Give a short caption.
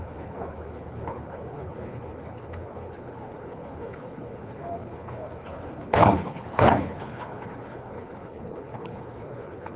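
12-gauge shotguns fired in skeet doubles.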